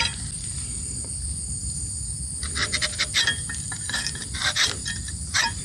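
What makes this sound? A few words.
tapping knife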